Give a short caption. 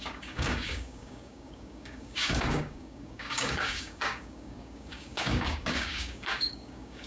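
A house front door being handled, opened and shut: clicks of the knob and latch and several short thuds.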